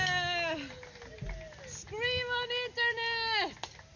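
A high voice: a long falling call dies away in the first second, then after a short pause comes a higher call or a few words, broken into short pieces.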